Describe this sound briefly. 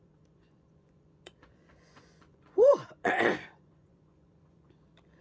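A woman's vocal reactions while eating very spicy mussels.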